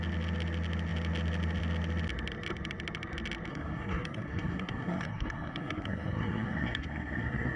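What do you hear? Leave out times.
Motorcycle engine running at road speed, heard from the bike itself, with wind and road noise.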